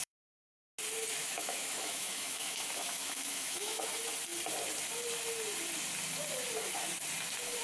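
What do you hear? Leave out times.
Finely chopped onion sizzling in hot mustard oil in a kadhai, stirred with a wooden spatula that gives small scrapes and clicks against the pan; the onion is being sautéed until just turning pink.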